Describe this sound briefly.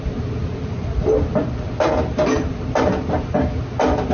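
Metal wheeled stand carrying a sliding miter saw rattling and clanking as it is rolled and set in place.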